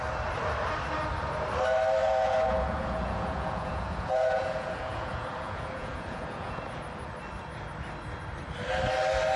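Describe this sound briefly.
Steam whistle of a 1928 coal-burning 0-4-0 tank locomotive blowing for a grade crossing: four blasts, the third very short and the last the longest and loudest, each a chord of several steady notes.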